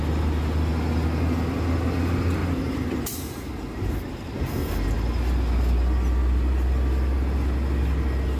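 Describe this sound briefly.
Truck engine running under way, heard from inside the cab.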